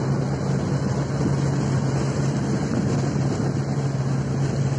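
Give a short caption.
Rigid inflatable boat under way, its engine running with a steady low drone and wind buffeting the microphone.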